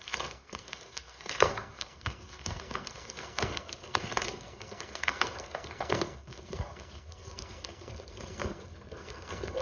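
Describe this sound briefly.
A plastic bubble mailer being handled and pulled open by hand: irregular crinkling of the plastic and bubble-wrap lining, with many short, sharp crackles.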